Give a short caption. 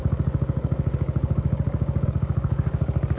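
Yamaha Grand Majesty 250 scooter's water-cooled four-stroke single-cylinder engine idling steadily, in good running order.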